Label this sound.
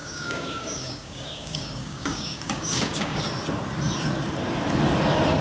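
bird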